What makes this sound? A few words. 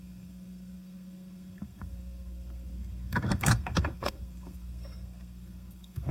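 boat motor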